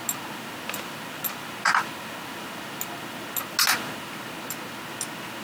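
Two sharp double clicks of a computer mouse about two seconds apart, with a few fainter clicks between, over a quiet room.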